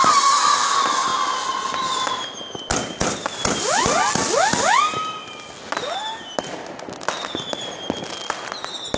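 WECO Night Howler firework battery firing howler shots. Several whistles overlap, a cluster rises together about three and a half seconds in, and a single whistle slides slowly down through the second half, over many sharp cracks.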